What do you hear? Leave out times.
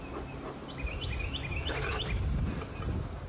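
Honeybees buzzing over an open hive, a steady low hum throughout.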